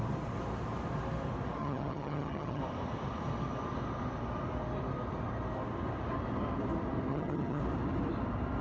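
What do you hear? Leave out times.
Inside an Odakyu 2000 series electric commuter train accelerating.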